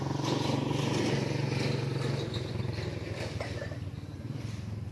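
Motorcycle engine running as it goes past, loudest about a second in; about halfway through its pitch drops and it fades away.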